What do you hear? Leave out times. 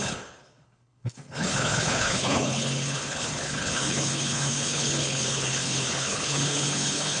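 Cordless reciprocating saw cutting through a fiberglass tub surround panel, running in three long stretches.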